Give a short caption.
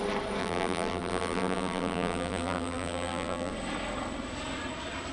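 AgustaWestland AW139 twin-turboshaft helicopter flying past with its rotor and turbines running steadily.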